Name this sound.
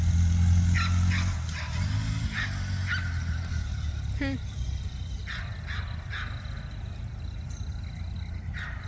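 dog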